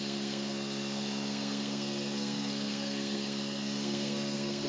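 Cotton candy machine running: its motor spins the spinner head with a steady hum, over a steady hiss.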